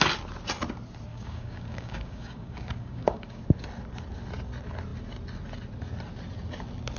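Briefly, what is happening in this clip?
Cardboard carton of Nutella B-ready bars being handled and opened by hand: scattered taps and clicks with short tearing and scraping rasps of paperboard.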